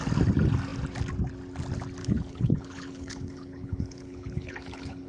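Water sloshing around a small outrigger fishing boat, with a few knocks of gear against the hull and a steady low hum.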